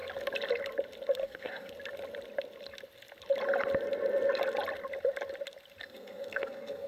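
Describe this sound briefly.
Underwater sound of a snorkeler breathing through the snorkel.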